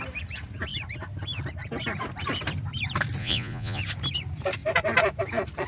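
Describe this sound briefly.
Domestic goslings peeping in many short, high calls, mixed with the calls of their adult goose.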